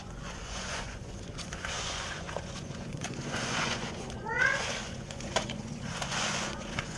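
Hands rubbing salted catfish in a plastic bowl of roasted rice and roasted rice bran: the dry, gritty grains rustle and crunch in repeated strokes, about one a second, as the fish is coated for fermenting into pla ra. A short rising chirp is heard about four and a half seconds in.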